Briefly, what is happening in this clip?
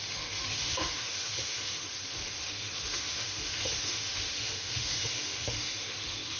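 Garlic cloves and chopped onion sizzling gently in olive oil in a stainless steel pot, stirred with a wooden spoon that clicks now and then against the pot.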